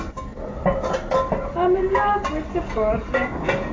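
Metal fork clinking and scraping against a plate while twirling spaghetti: a string of small, irregular clicks and taps.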